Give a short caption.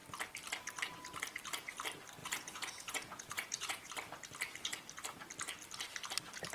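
Dog lapping liquid soup from a bowl.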